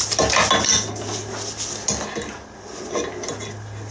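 Steel adjustable spanner clinking against a broken stud and a cast-iron vice jaw as the loosened stud is wound out, with a quick cluster of clinks about half a second in and one more sharp clink about two seconds in. The stud has just broken free after the metal around it was heated.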